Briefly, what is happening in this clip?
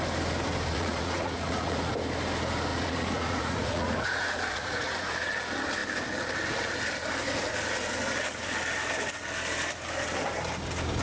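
A dowel mill running, its feed rollers and spinning cutter heads shaving raw round poles into dowels: a loud, continuous machine noise with scattered clicks and knocks.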